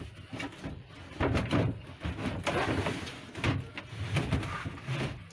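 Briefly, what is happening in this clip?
Wooden wardrobe cabinet being shoved and worked into place inside a VW Kombi van: repeated knocks and scraping of wood against the van as it catches at the bottom.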